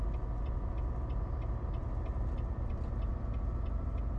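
Semi truck running at highway speed heard from inside the cab: a steady low engine and road rumble. Over it runs a light, regular ticking about three times a second.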